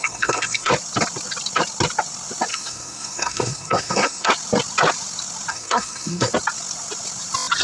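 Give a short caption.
Dumplings deep-frying in a wok of hot oil.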